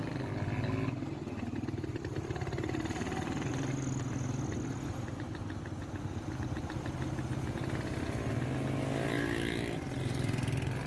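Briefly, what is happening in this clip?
Motorcycle engine running steadily while riding, its pitch rising and falling with the throttle, with road noise underneath.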